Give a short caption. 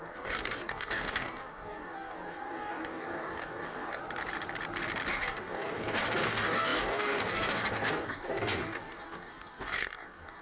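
Loud car and road noise from a vehicle crash.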